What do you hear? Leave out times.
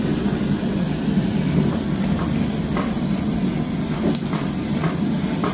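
Butane canister blowtorch hissing steadily as its flame singes the skin of a plucked turkey.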